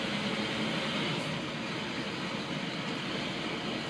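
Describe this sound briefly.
Engine and running noise of a Scania N230UB single-decker bus heard inside the passenger cabin.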